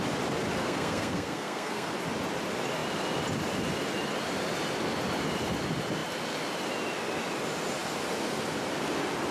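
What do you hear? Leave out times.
Typhoon Jebi's storm wind and heavy rain: a dense, steady rush that swells and eases several times as gusts come through.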